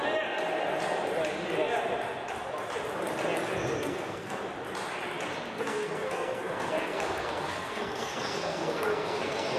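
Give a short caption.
Table tennis balls clicking off bats and tables at several tables at once, short sharp pings scattered all through, over a steady murmur of players' voices in a large sports hall.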